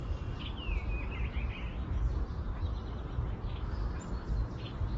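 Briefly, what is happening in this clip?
Birds chirping and calling on and off.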